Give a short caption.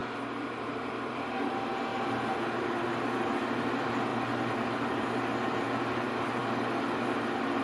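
A large geared-head metal lathe starting and running, its motor and headstock gears making a steady mechanical whine.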